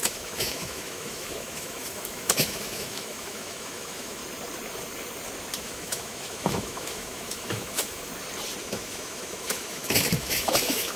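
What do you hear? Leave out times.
Steady rushing of a mountain stream.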